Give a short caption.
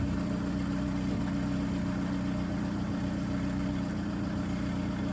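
Lada Kalina's four-cylinder petrol engine idling steadily at the tailpipe while warming up after a cold start. The engine was freshly rebuilt and is being run in.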